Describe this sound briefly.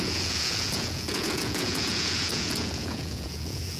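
Fireworks display: a continuous barrage of shells and comets being launched and bursting, many bangs coming in quick succession and overlapping.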